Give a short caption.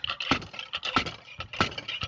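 Golf-green hole cutter being worked down into the turf by its lever handle.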